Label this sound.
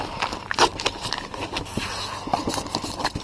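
tape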